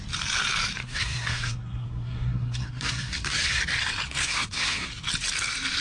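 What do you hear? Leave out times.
Steel hand edger scraping along the edge of wet concrete beside a wooden form, in a run of strokes with short pauses. The concrete is still a little too wet for a clean final pass.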